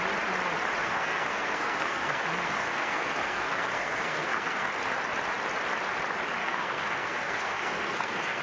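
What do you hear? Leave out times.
A concert hall audience applauding.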